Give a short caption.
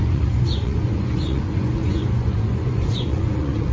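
Steady low mechanical rumble, like a vehicle running.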